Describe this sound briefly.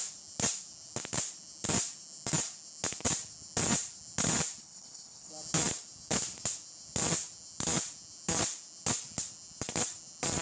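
High-voltage arcs from an IGBT electro-fishing inverter's output lead snapping against a metal strip.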